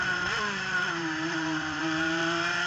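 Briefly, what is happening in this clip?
Superkart's twin-cylinder two-stroke engine at high revs, heard onboard: the pitch climbs and drops at each upshift several times.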